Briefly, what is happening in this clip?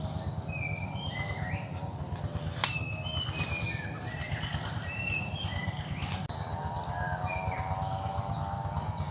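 Forest ambience: birds giving short chirps and whistles over a continuous insect drone and a low buzz.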